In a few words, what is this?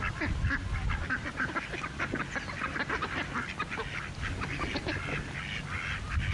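duck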